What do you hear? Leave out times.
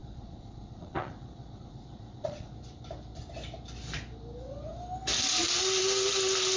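Electric blade coffee grinder grinding dried bone-broth pieces into bouillon powder. A few small clicks come first.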